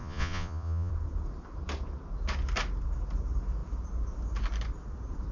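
Plastic seed trays and containers being handled: about five light, sharp clicks and taps spaced irregularly, over a steady low rumble.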